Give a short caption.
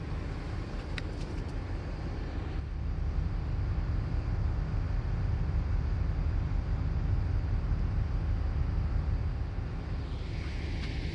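Steady road noise inside a moving car on a wet, slushy highway: a low rumble of engine and tyres under a constant hiss of tyres on the wet road.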